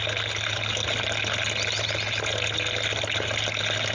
Basbellain, Luxemburg - Basbellain, garden fountain
Im hinteren Garten eines Bauerhofes. Der Klang eines kleinen Gartenbrunnens. Ganz im Hintergrund das Geräusch vorbeifahrender Züge auf der nahe gelegenen Bahnstrecke.
Inside the backyard garden of a farmhouse. The sound of a small garden fountain. In the background you can hear the sound of trains passing by on the nearby railway tracks.